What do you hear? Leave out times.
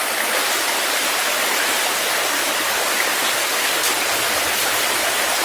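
Forest stream running steadily.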